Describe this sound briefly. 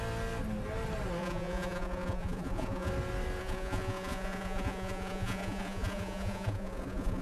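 Spec Miata race car's four-cylinder engine running hard at high revs, heard from inside the cockpit. The pitch climbs through the gears and dips briefly several times as the driver shifts and lifts for corners.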